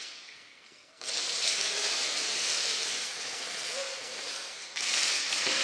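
Airsoft guns firing in rapid, sustained strings, a dense clatter that starts about a second in, dips briefly just before five seconds and swells again.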